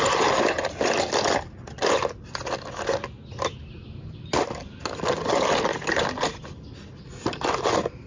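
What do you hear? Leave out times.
Steel bolts, eye bolts and screws clinking and rattling against each other in a disposable tray as hands pick through them, in several short bursts with a few single sharp clicks.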